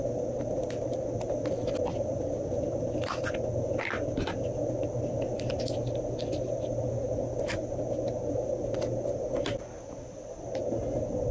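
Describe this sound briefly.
Glossy slime being worked by hand: scattered sticky clicks and crackling pops.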